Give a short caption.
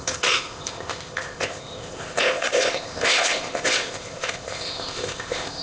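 Hard plastic jar and lid being handled and fitted together: irregular clicks, knocks and scrapes of plastic, in clusters.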